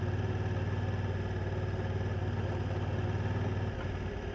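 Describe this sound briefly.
Honda Africa Twin's parallel-twin engine running under way, picked up by a microphone close to the engine.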